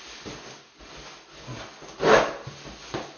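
Thin plastic sheeting (Sherwin-Williams tube plastic) crinkling and rustling as it is pulled off its roll in the dispenser box, with one loud rustle about two seconds in.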